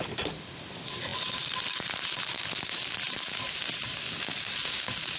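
Sliced onions sizzling in hot oil in a frying pan while being stirred with a silicone spatula. The sizzle gets much louder about a second in and carries on as a dense hiss with many small crackles.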